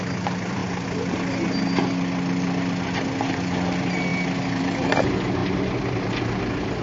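A faint engine running steadily at idle, its even hum fading out about five and a half seconds in, with a few light clicks over it.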